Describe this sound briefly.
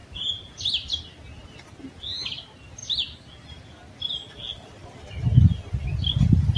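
Small birds chirping in short, repeated calls.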